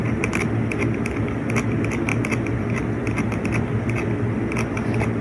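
Scattered light clicks and taps of someone working a computer, irregularly spaced, over a steady low hum.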